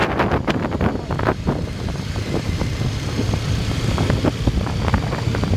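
Wind buffeting the microphone of a moving motorcycle over the steady low drone of motorcycle and scooter engines. The gusts are heaviest at the start and again near the end, and ease off in the middle.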